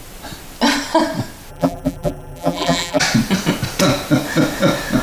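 A person coughing and catching their breath: a few rough vocal coughs, then a quick series of short breathy voiced gasps, about three a second, in the second half.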